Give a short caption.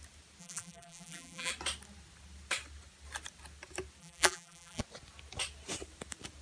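Typing on a Dell laptop keyboard: irregular key clicks at uneven intervals, a few louder than the rest, over a faint low steady hum.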